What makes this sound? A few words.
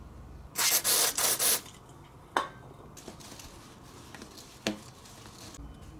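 spray bottle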